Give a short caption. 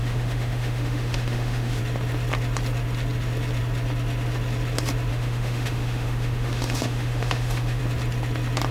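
Electrical cable being pushed by hand down a drilled hole in a wall's top plate: scattered light clicks and rustles of the cable.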